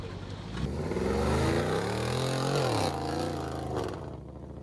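Range Rover SUV's engine revving hard under load as it pushes through deep mud. The revs climb from about a second in, drop around the three-second mark, rise briefly again and ease off near the end.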